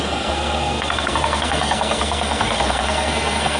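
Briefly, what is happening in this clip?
Benchtop belt sander running.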